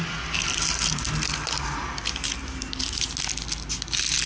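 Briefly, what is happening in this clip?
Crinkling and rustling of packaging being handled, with scattered sharp clicks.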